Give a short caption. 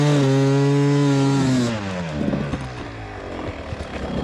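Beta RR 300 single-cylinder two-stroke enduro engine revved again and again, each rev rising and falling back.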